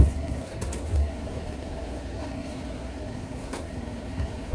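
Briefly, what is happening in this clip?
Plastic laptop case handled and turned over on a desk.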